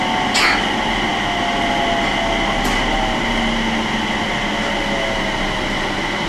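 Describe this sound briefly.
JR East 701 series electric train slowing down, its motor and inverter whine falling steadily in pitch as it brakes toward a stop.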